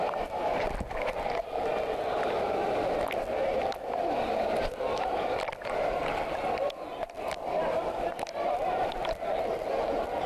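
Churning, splashing pool water heard through a camera held at and partly under the surface, a steady dense rush with many small sharp knocks as water slaps against the camera.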